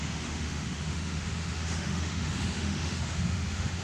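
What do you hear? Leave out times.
Small motorbike engine running steadily as a low, even hum.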